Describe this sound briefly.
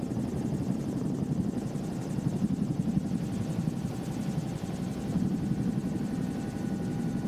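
Helicopter in flight.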